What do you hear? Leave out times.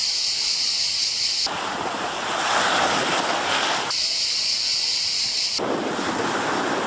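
Ionian Sea surf, waves breaking and washing up a sandy beach in a steady rushing wash.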